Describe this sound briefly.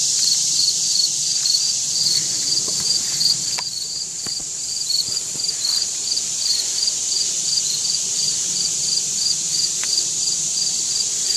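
A chorus of insects.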